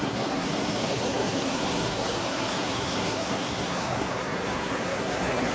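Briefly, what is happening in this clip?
Steady rush of water, as of surf or falling water.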